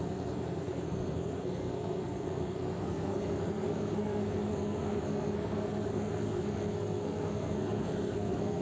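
Loud, steady mechanical drone like a running engine, with a constant hum that does not change in pitch or level.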